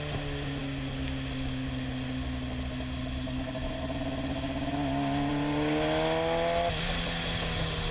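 A sportbike's engine under way: it holds a steady note, then the revs climb for about two seconds, getting louder, and drop sharply about six and a half seconds in before settling back to a steady, lower drone.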